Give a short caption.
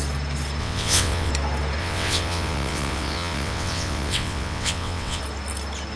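Close-up eating sounds: chewing and mouth noises, with chopsticks clicking against a ceramic bowl.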